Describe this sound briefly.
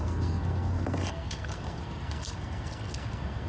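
Fillet knife slicing through a redfish on a cutting table: soft wet cutting and scraping, with a few sharp taps against the table. A steady low hum runs underneath.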